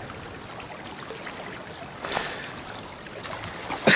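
Steady rush of a flowing river. Near the end a man breaks into a loud, repeated "hoo-hoo-hoo" as he hooks a fish.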